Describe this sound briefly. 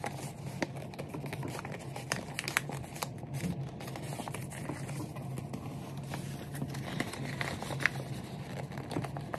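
A creased sheet of origami paper being folded and pinched by hand: irregular crinkling and crackling as the pleats are pressed flat.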